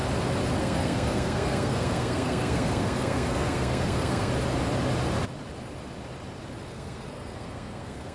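Steady cockpit drone of a Cessna 208B Grand Caravan's single PT6A turboprop engine and propeller in flight, with a low, even hum under a wide noise. About five seconds in, the overall noise drops abruptly to a clearly lower, still steady level.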